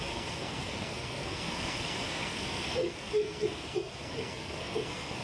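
Steady rushing background noise, with faint, short voice-like sounds from about two and a half seconds in.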